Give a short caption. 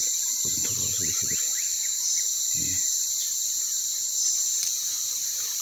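Steady high-pitched chorus of insects.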